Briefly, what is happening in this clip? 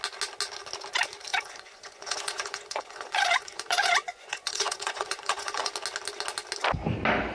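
Light, irregular clicks and taps of a small metal L-shaped key turning and tightening the centre screw of a Sharp top-loading washing machine's plastic pulsator.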